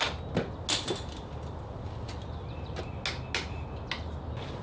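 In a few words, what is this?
mirror hardware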